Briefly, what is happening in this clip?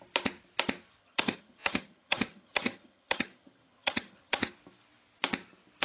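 Pneumatic nail gun firing repeatedly into thin wooden strips and a wooden hub.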